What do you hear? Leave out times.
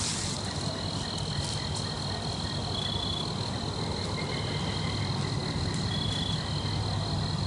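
Crickets trilling steadily.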